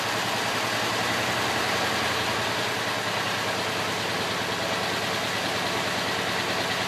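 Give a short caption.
Ford Model T four-cylinder engine running steadily at idle on its first start-up after being built.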